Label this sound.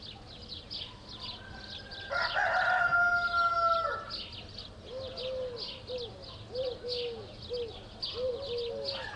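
rooster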